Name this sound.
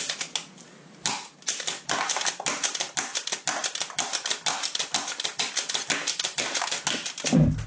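toy gun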